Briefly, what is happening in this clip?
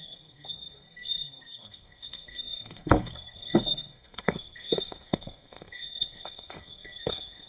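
Night insect chorus of crickets chirping in fast, evenly repeating pulses, over scattered knocks and rustles of a phone being handled close to the microphone.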